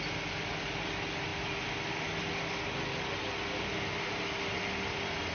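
Beef liver with tomatoes and green chillies sizzling steadily on a large flat iron tawa, over a steady low hum.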